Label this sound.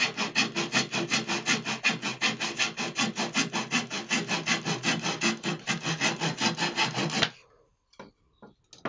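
hand saw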